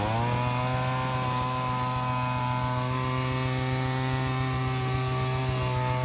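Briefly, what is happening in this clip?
Stihl two-stroke chainsaw revved up and down a few times.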